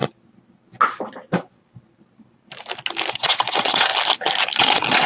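A foil trading-card pack being torn open and its wrapper crinkled: a few light clicks, then a dense crackling starting about three seconds in and growing loudest near the end.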